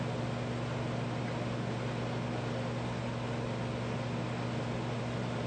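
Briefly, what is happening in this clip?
Steady low machine hum holding an even pitch.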